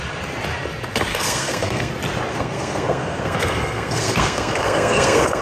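Skateboard wheels rolling on a smooth concrete floor, with several sharp clacks of the board along the way; the rolling grows louder in the second half.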